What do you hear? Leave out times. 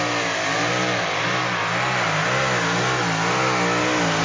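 Twin-engine supercharged modified pulling tractor at full throttle, dragging a weight sled.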